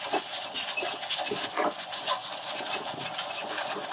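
A paper shop towel wiping and rubbing the dirty camshaft bearing saddles of a BMW N52 cylinder head after a spray of brake cleaner: an irregular rustle of many small scrapes and clicks.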